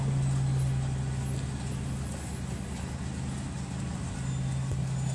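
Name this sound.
garbage truck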